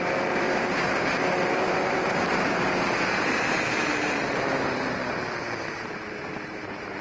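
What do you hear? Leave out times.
Formula Ford race car's engine heard from the open cockpit, its revs climbing and dropping again several times through gear changes and corners, over a steady rushing noise.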